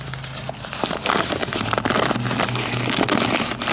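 A crumpled sheet of paper being unfolded by hand, crinkling and crackling, louder from about a second in.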